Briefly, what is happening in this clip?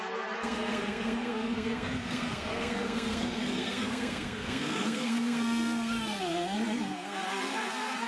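Several classic 50cc two-stroke motocross bikes racing, their high-pitched engines buzzing and revving up and down over one another.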